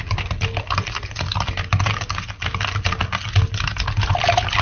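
A wire whisk beating a runny batter of eggs, sugar, oil, milk and yogurt in a glass bowl: a rapid, steady run of clicks as the wires strike the glass, with the wet splash of the liquid.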